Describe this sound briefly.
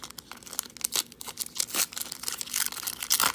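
Foil trading-card pack wrapper being torn open and crinkled by hand: a dense, irregular run of sharp crackles and rips.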